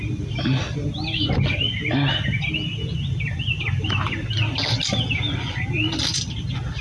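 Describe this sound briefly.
Small birds chirping and twittering over a steady low rumble.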